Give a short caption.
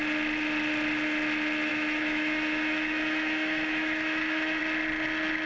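Suzuki GSR600 inline-four motorcycle engine running under way at steady revs, holding one even engine note throughout, over a constant rush of wind and road noise.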